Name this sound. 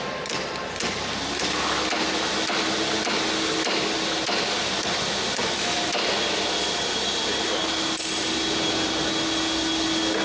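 tapping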